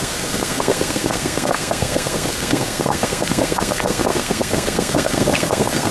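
Liquid in a metal spoon, heated over a lighter flame, sizzling and bubbling with small irregular pops that grow denser and louder.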